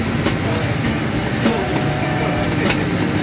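Airport apron shuttle bus under way, heard from inside the cabin: a steady engine and road rumble with light clicks and rattles from the bus body.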